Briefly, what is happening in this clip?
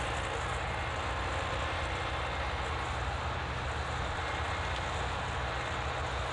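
Rottne Rapid two-grip forestry harvester's diesel engine running steadily as its crane and head handle a felled tree.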